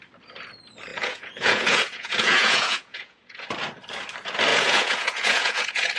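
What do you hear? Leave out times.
Parchment paper rustling and crinkling as a sheet is pulled from its box and crumpled and pressed into a loaf pan.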